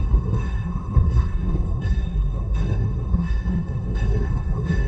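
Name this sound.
steam train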